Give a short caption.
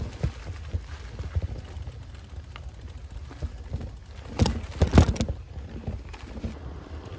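Wind rumbling on the microphone of a camera carried on a moving mountain bike. Several sharp knocks and rattles from the bike come through, some in pairs.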